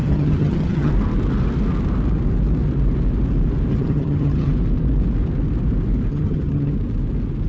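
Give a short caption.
Space Shuttle launch: the rocket engines' steady, heavy rumble during ascent, loudest in the bass.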